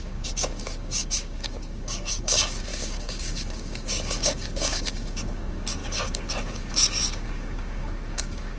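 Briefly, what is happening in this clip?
Irregular small clicks and taps of small objects being handled close by, over a low steady hum.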